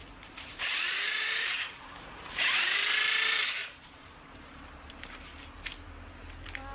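Handheld corded electric saw switched on twice in short bursts of about a second each, the motor spinning up with a rising whine and then cutting off.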